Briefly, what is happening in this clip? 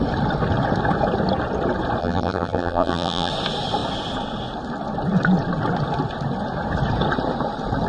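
Scuba diver's regulator breathing recorded underwater: four hissing breaths at irregular intervals, with bubbling and a steady muffled rush of water between them.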